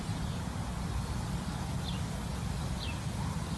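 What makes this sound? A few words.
bird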